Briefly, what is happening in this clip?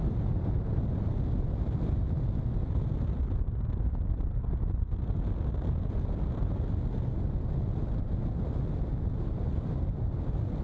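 Steady road noise inside a moving car's cabin: the low rumble of the car with tyres running on a wet road.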